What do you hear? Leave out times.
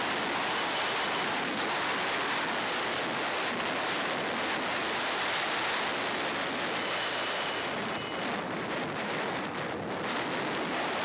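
Steady, loud wind rushing over the microphone of a moving vehicle, mixed with road and engine noise.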